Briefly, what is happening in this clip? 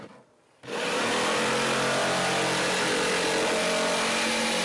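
Corded electric jigsaw cutting through the plastic lid of a Coleman cooler, its motor and blade running loudly.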